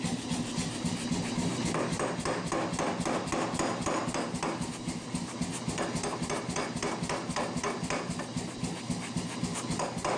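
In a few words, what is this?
power hammer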